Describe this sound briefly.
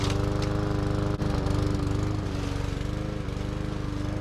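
Gas-powered walk-behind lawn mower engine running steadily under load while cutting tall grass and weeds.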